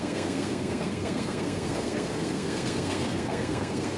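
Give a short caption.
Passenger train running at speed, heard through an open window: a loud, steady rumble of wheels on rails with the clickety-clack of rail joints and a few sharper clacks.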